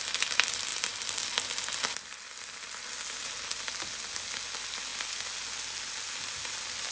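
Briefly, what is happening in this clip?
Thick new-onion rounds sizzling in a little oil in a nonstick frying pan.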